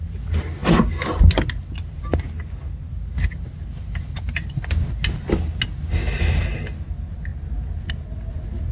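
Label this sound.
hand tool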